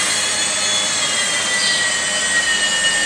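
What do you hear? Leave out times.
Blade mSR micro RC helicopter hovering: its electric motors and rotors give a steady high whine that drifts gently up and down in pitch as the throttle changes, over the even airy rush of a 55 W standing fan.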